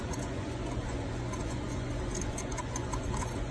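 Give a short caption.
A small pointed metal pick scratching and clicking against a freshly cast metal piece held in pliers, picking off the charred mold material, with many light irregular ticks over a steady low hum.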